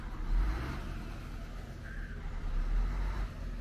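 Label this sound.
diesel engine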